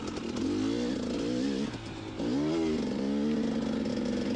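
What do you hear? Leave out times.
KTM XC 300 two-stroke dirt bike engine, ridden under constantly changing throttle.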